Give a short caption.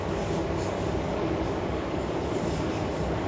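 MTR M-Train electric multiple unit heard from inside the car, running in the tunnel with a steady rumble of wheels and running gear and a faint held tone.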